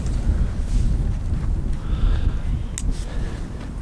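Wind buffeting the microphone: a loud, unsteady low rumble, with one sharp click about three seconds in.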